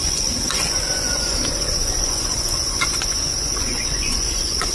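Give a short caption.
A steady high-pitched insect drone, like crickets, with a dozen or so sharp clicks scattered through it and a few faint short chirps.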